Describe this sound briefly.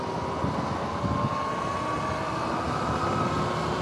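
Electric dirt bike's motor whining, its pitch rising and falling with speed, over wind rushing across the microphone.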